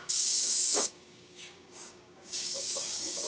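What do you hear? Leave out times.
Hissing bursts from a pressurised jet on the vinyl record production line: two loud bursts close together.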